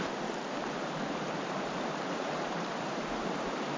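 A small mountain creek running over rocks and shallow riffles, a steady rushing of water.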